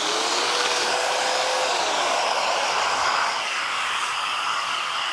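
Festool Domino joiner motor spinning up and plunge-cutting a mortise into the edge of a beech butcher block: its whine holds steady for about two seconds, then falls as the motor winds down. Under it, the steady rushing of the attached dust extraction, which eases a little near the middle and keeps running.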